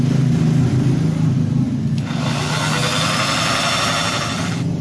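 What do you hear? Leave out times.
Electric drill running in several bursts, boring holes through 6 mm MDF.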